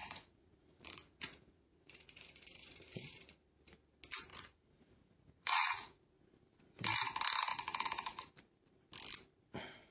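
Shimano Tiagra 20A game reel's ratchet clicking in repeated bursts of rapid clicks as the reel is worked by hand. The longest burst comes about six and a half seconds in and lasts over a second. A quieter run of clicks falls between the loud bursts.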